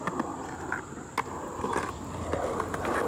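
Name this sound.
skateboard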